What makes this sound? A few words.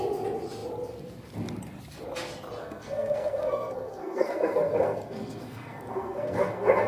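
dog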